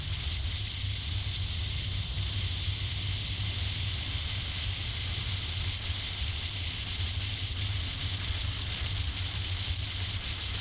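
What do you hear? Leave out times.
Car engine running under steady load at track speed, a low drone, with wind rushing over a hood-mounted action camera.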